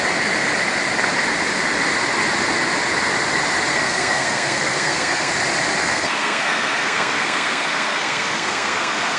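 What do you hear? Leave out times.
Steady rush of a shallow creek running over rocks.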